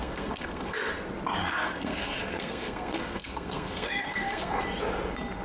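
Metal spoon and ladle clinking and scraping against glass bowls and a plate in short, scattered taps.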